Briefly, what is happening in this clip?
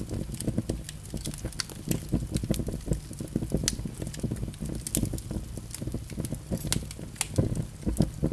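Wood fire burning in a fireplace: logs crackling with frequent irregular sharp pops over a low, steady rush of the flames.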